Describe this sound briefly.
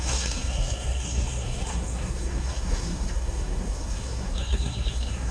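Forest ambience: birds chirping and calling in short scattered notes.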